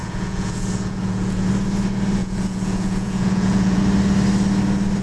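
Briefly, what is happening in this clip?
Engine of the tow tractor pulling the external-tank transporter, running steadily with a low hum. The pitch and level shift abruptly a few times.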